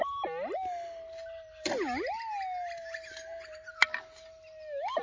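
Minelab GPZ 7000 gold detector's audio: a steady threshold hum, broken three times by swooping target signals that dip low and then climb to a higher tone. The signals come as clumps of clay holding a small gold nugget are passed over the coil; the prospector calls it "really good".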